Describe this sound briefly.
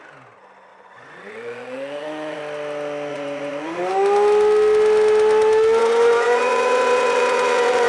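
3D-printed twin-rotor supercharger spun by a Castle Mamba brushless RC motor: a short rev that falls away.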